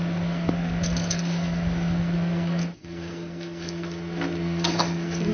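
Light clinks and scrapes of a steel spoon and spatula against steel cookware, over a steady low hum.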